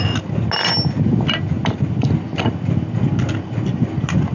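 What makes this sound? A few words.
metal parts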